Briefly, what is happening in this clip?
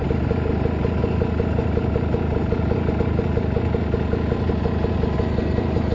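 Two-stroke dirt bike engine running under the rider on the trail, revving up in short repeated bursts.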